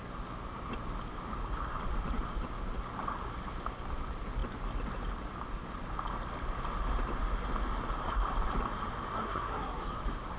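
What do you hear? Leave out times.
Small waves lapping and sloshing over shallow rocks and against a camera sitting at the waterline. The sound is faint and uneven.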